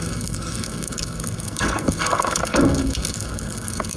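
Scattered small crackles and pops from a bed of burning wood charcoal in an outdoor wood boiler's firebox, with one sharper pop partway through, over a faint steady low hum.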